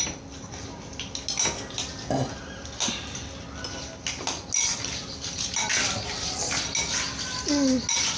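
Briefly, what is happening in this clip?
Spoons clinking irregularly against ceramic plates and bowls while eating, in many sharp, ringing clinks.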